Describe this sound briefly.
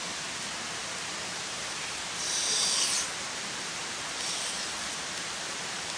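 Steady, even hiss of forest background noise.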